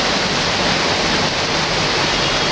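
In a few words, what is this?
rain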